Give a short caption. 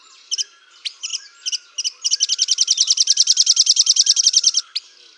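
Small songbirds singing and chirping.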